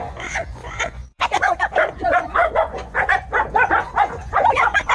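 Dogs barking in quick succession, several short barks a second, with a sudden break about a second in before the barking resumes.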